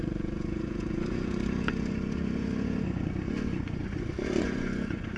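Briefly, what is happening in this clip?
Dirt bike engine heard from on the bike, its pitch rising and falling as the throttle opens and closes while riding.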